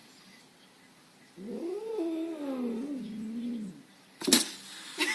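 A cat's angry, drawn-out yowl at a dog through a window, wavering up and down in pitch for about two seconds. About half a second later comes a sharp thump, then near the end a short burst of rattling clicks.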